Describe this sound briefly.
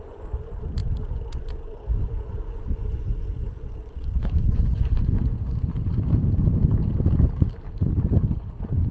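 Wind buffeting a chest-mounted camera's microphone during a bike ride, mixed with the rumble of bicycle tyres on pavement.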